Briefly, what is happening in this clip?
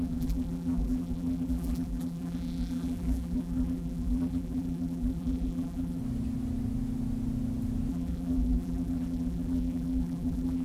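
Steady low background hum, like an electrical or computer hum.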